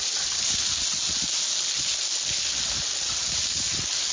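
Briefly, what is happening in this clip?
Thin waterfall dropping from an overhanging rock ledge, its water breaking into scattered drops and spray that splash steadily onto the rocks below, a continuous high hiss of splashing.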